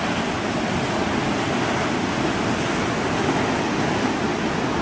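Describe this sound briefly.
Ocean surf breaking on the shore: a steady rushing hiss of wave wash, with no separate crashes standing out.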